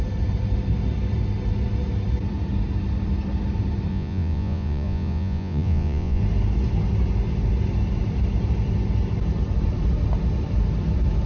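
Cabin noise inside a Boeing 757-200 taxiing to the gate after landing: a steady low rumble with the faint, even hum of the engines at idle.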